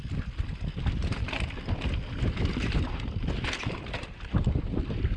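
Mountain bike riding downhill over dirt and rock: wind buffeting the microphone with a steady rumble, and the tyres and frame giving many short knocks and rattles over the bumps.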